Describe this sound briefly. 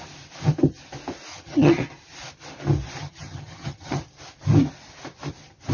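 Clothes and packed items rustling and scraping against the cardboard as they are pushed and pressed down into a large cardboard shipping box, with several dull thumps as they are packed down.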